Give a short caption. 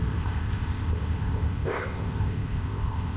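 Steady low traffic rumble on a busy street.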